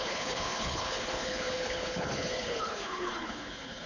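An electric motor running at a steady pitch over a steady hiss, then winding down in pitch about three seconds in, with a single knock shortly before it winds down.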